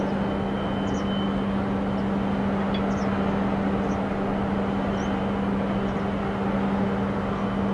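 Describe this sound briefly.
Steady machinery hum of a container port: a constant low drone over a wash of noise.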